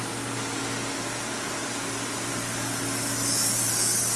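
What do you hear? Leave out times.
Steady machine-shop hum: a low drone with a higher steady tone that drops in and out, from running machinery and its fans.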